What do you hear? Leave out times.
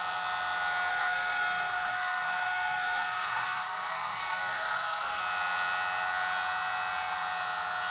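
Jooltool sharpening system's electric motor running steadily with the abrasive disc at work, a hum of several steady tones over a high hiss.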